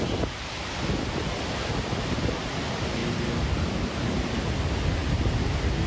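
Gusty wind buffeting the microphone: a loud low rumble that rises and falls, over a steady rushing hiss.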